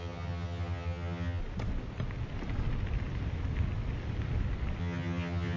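Wind buffeting a moving camera's microphone: a steady low rumble, with a few sharp clicks about one and a half seconds in.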